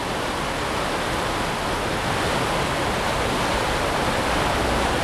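Steady rushing ambience of waves on open water, growing slightly louder.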